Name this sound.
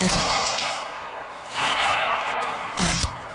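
rifle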